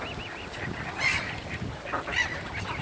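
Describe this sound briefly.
Mallard ducks quacking among other waterbird calls, many short calls overlapping throughout.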